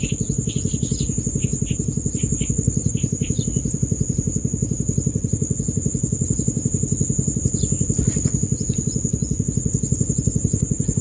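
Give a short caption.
Field insects.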